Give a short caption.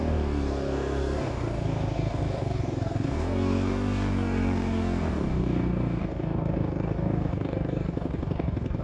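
ATV engine running steadily close by.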